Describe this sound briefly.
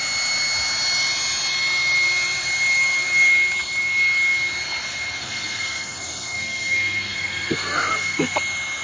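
Brushless electric ducted fan (Viverrine VMD55C20) pushing an Associated RC18B buggy.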